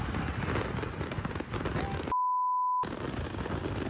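A rapid, dense crackle of pops from stockpiled fireworks going off in a burning house. A little past the middle, a steady censor bleep replaces the sound for under a second.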